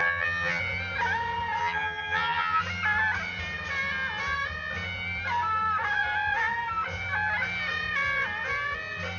Traditional temple festival parade, Traffic Sound
Zoom H4n+Rode NT4 ( soundmap 20120625-36 )